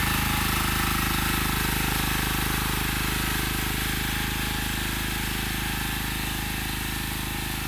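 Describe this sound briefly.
Kipor single-cylinder diesel walking tractor running under load while ploughing, with a fast steady rapping.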